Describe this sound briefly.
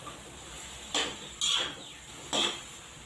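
Metal spatula scraping and clacking against a metal wok while stir-frying sliced sponge gourd and onions.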